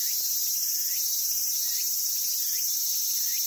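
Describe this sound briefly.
A chorus of insects buzzing in a steady, shrill high drone.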